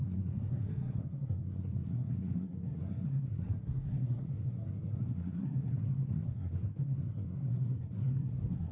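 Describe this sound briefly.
Boat engine running steadily under way, a loud low drone, with water rushing past the hull and a few brief splashes.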